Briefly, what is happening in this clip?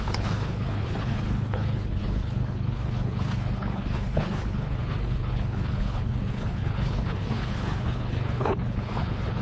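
Mercury outboard motor running steadily as the skiff moves along, with wind buffeting the microphone and water splashing along the hull.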